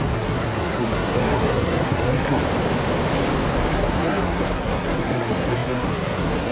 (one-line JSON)
{"title": "公舘村, Lüdao Township - behind a large rock", "date": "2014-10-30 15:35:00", "description": "In a large rock behind, sound of the waves, Traffic Sound\nZoom H6 +Rode NT4", "latitude": "22.64", "longitude": "121.50", "altitude": "20", "timezone": "Asia/Taipei"}